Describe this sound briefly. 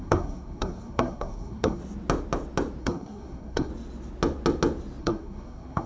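Stylus tapping and scratching on the glass face of an interactive touchscreen board as letters are handwritten.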